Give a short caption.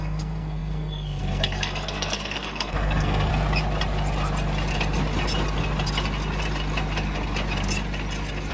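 Komatsu D20A crawler bulldozer's diesel engine running under load, with the steel tracks clanking and rattling.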